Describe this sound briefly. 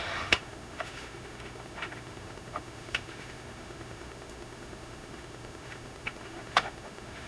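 Sliding-blade paper trimmer cutting cardstock: a few short scraping strokes of the blade, with scattered sharp clicks and taps as the paper and trimmer are handled.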